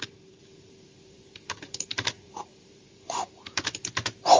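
Computer keyboard keys and mouse clicking in short scattered runs, with a pause after the first few clicks and a slightly louder short sound near the end.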